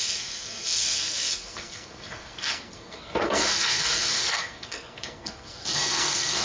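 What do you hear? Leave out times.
Airbrush spraying paint, a steady high hiss of air that starts and stops in passes as the trigger is worked.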